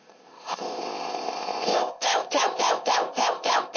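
Chicago Pneumatic 1/4-inch air drill drilling the head off an aluminium Avex pull rivet: a steady run for about a second, then the trigger pulsed in quick short bursts, about four a second, each a brief whine that rises and falls as the motor spools up and down.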